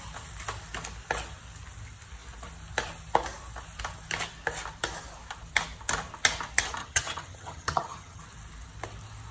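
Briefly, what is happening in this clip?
A wooden spatula scrapes and knocks against a metal wok, stirring a sizzling tomato and minced-meat sauce.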